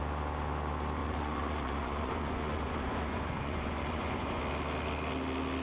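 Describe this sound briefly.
Paramotor engine and propeller running steadily in flight, a continuous loud drone.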